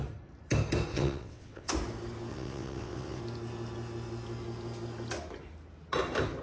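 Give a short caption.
Espresso machine work: a run of sharp metal knocks and clatter from the portafilter.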